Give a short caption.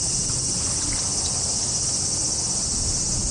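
Steady chorus of insects, a continuous high-pitched shrill buzz with no breaks, and a faint low rumble underneath.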